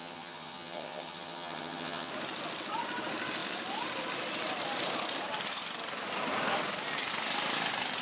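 A crowd of mini bikes with small single-cylinder engines running and idling together, with people's voices over them, growing steadily louder.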